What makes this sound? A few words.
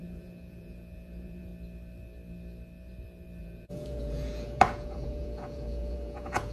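paint tube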